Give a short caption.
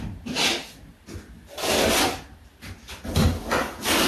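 Packaging being handled while statue parts are unpacked from a box: a series of irregular rustles and scrapes.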